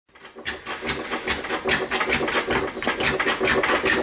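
Close handling noise from a camera and its wires: after a moment of silence, a run of small clicks and rustles, several a second.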